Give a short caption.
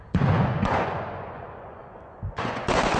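Repeated bursts of automatic gunfire from Kalashnikov rifles and a tripod-mounted PKM machine gun. Short bursts come with gaps, and each dies away in a fading echo.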